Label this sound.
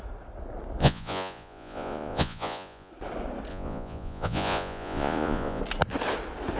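gunshot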